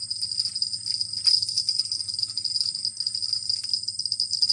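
Insect chorus, a steady high-pitched buzzing drone with a fast pulsing texture.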